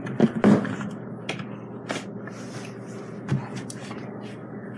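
A few scattered sharp clicks and light taps of a plastic fork and dishes being handled at a table, the loudest about half a second in, over quiet room tone.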